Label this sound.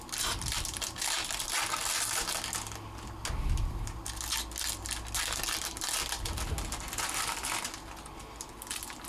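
foil wrapper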